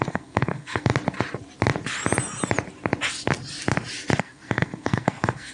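Close-miked fingers tapping on a red phone case, quick irregular taps several a second, with a short scratchy rubbing stretch about two seconds in.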